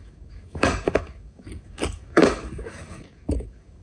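Wooden peg-puzzle pieces knocking against a wooden puzzle board as they are handled and set into their slots: several sharp wooden clacks, the loudest about half a second in and again about two seconds in.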